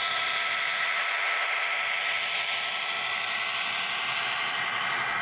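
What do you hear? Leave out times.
Model NSW 82 class diesel locomotives running past on the track: a steady high whine with rolling noise that swells a little as the engines go by.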